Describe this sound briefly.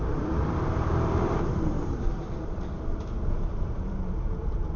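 Dennis Trident double-decker bus's diesel engine and drivetrain heard from inside the passenger saloon as the bus drives.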